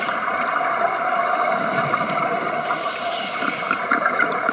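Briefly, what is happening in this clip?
Scuba regulator breathing underwater.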